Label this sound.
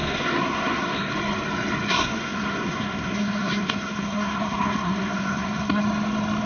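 cricket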